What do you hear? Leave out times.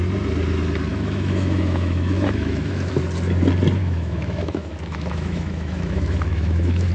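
Jeep Wrangler engine running low and steady as it drives off-road, with a few knocks and rattles on top.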